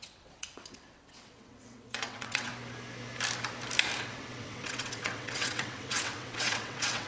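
Ratchet wrench clicking in repeated short strokes, about two a second, as the bolt is worked out of the Aerolite 103 ultralight's lower tail-boom tube. A steady low hum, the furnace running, comes on about two seconds in.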